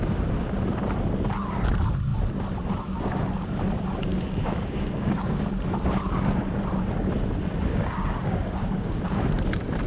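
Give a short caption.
Wind rushing over the microphone of a bike-mounted camera, with the steady rumble of a bicycle's tyres rolling on pavement.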